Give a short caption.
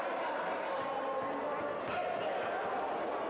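Basketballs bouncing on a hardwood gym floor in irregular thuds, over overlapping chatter of many voices in a large gym.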